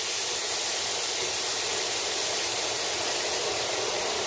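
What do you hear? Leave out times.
Water poured into a hot, oiled pan of toasted erişte noodles, hissing and sizzling as it hits the hot pan and boils up in a steady, loud rush of steam.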